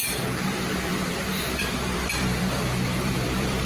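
A metal spoon clinking against dishes at the table: one sharp clink just after the start, then two lighter clinks about two seconds in, over a steady low hum.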